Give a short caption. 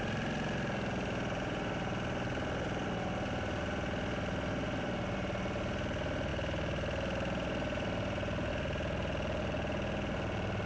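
A motor running steadily at an unchanging speed.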